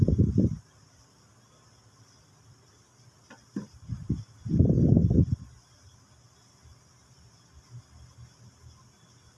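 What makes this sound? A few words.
knife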